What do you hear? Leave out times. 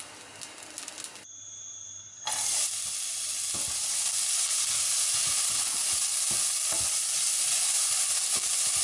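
A spatula stirring and scraping rice and egg in a nonstick frying pan.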